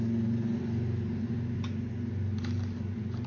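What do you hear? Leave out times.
A black cat growling low and long at another cat, a hostile warning.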